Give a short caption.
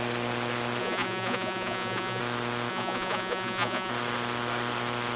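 Steady electrical mains hum, a buzz of many evenly stacked tones, over constant hiss on an old videotape's sound track; faint voices and gym noise sit beneath it.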